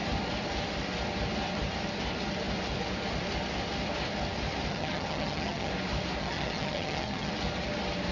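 Large sawmill band saw running steadily while teak is fed through it, a loud even machine drone with a hiss of cutting.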